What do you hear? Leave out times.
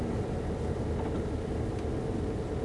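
Car engine and road noise heard from inside the cabin while driving slowly: a steady low rumble with a faint hum, growing slightly louder through the stretch.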